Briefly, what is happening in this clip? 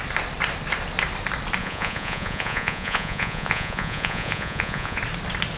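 A group of people applauding, many hands clapping in a dense, uneven patter. A steady low rumble runs underneath.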